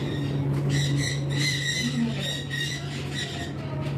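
Small parrots chattering and squawking in short repeated calls, with a sharp knock near the end.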